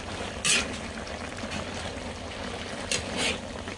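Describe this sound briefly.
Jackfruit in coconut milk simmering faintly in a metal wok, a low steady sound, with a few sharp clinks of a metal spoon against the wok scattered through it.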